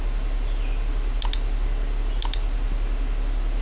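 Computer mouse clicks: two pairs of quick clicks, about a second apart, over a faint steady low hum.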